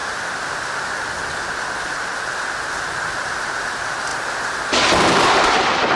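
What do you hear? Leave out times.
Heavy rain hissing steadily.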